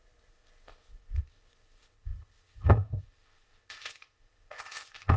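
Wooden rolling pin knocking on the worktop and baking tray as yeast dough wrapped around it is lifted and unrolled, with parchment paper rustling under the dough. Two knocks come about halfway through and two more near the end, over a low steady hum.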